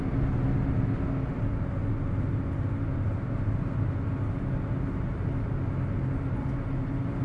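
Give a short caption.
A ferry's engines running: a steady low drone with a constant hum over it, unchanging throughout.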